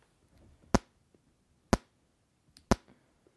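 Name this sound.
test pulse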